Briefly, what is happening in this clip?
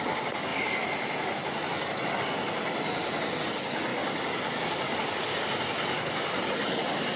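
Steady outdoor background hiss with a few faint sharp clicks and some faint high chirps.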